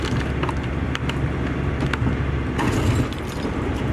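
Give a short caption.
A truck-mounted crane's engine running steadily while its grab breaks up a derelict boat.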